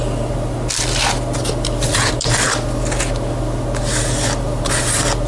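Painted paper index cards being picked up and shifted about on a table: a few short scraping, rustling sounds, over a steady low hum.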